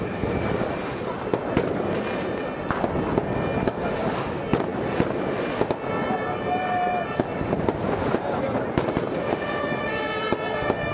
Berlin: Vermessungspunkt Friedelstraße / Maybachufer - Klangvermessung Kreuzkölln ::: 01.01.2013 ::: 00:44